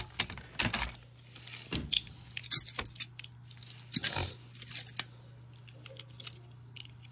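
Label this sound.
spinning top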